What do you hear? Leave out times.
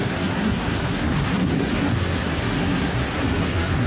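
Heavy rain pouring steadily in a thunderstorm, with a low rolling rumble of distant thunder underneath.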